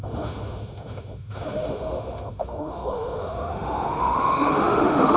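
Traxxas Hoss RC truck's brushless electric motor whining as the truck drives in, growing steadily louder from about three and a half seconds in and peaking near the end.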